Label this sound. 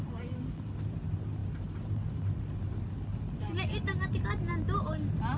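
van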